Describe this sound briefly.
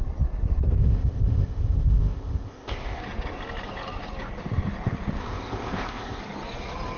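A man's shout of "wee!" falling in pitch.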